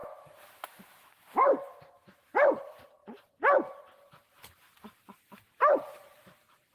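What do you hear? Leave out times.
A young Mountain Cur squirrel dog barking treed at the base of a tree: about twenty single barks spaced irregularly, some in quick runs. The barks are the sign that it has a squirrel up the tree.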